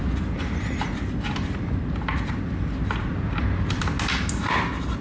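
Light clicks and ticks of a loosened Allen bolt being turned out by hand from the plastic radiator side cover of a Yamaha MT-09 SP, with a few sharper clicks about four to five seconds in.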